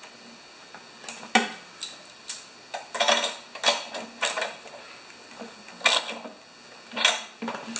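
Metal hand tools clinking and knocking: a T-handle socket wrench and sockets being handled and laid on a metal tray, in short separate clicks spread over several seconds.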